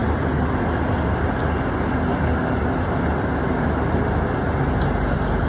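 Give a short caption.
Steady low rumble of a long-distance coach's diesel engine, heard inside the passenger cabin.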